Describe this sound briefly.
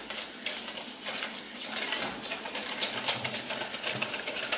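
Wire balloon whisk beating egg yolks and sugar in a glass bowl: a fast, uneven run of clicks and scrapes as the wires strike the glass.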